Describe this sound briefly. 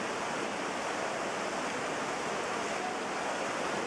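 Heavy rain pouring steadily onto a paved street, an even, dense hiss.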